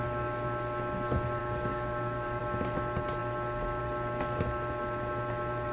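Steady electrical hum with several constant overtones, and a few faint clicks scattered through it.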